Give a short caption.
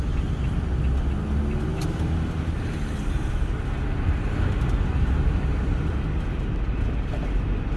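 Car driving along a road: steady engine and tyre rumble.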